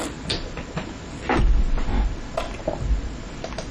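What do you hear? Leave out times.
A person taking a drink of water: faint handling clicks and creaks.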